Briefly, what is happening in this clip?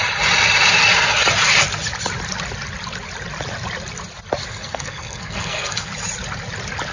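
Shallow creek water running over rocks, with swells of splashing as an RC crawler truck's tires push through the water.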